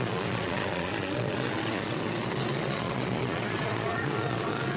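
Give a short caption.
Dirt-track modified race cars' V8 engines running hard as the field laps the oval, a steady loud drone with no let-up.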